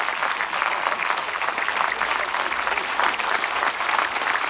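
Cinema audience applauding: many people clapping together in a dense, steady patter.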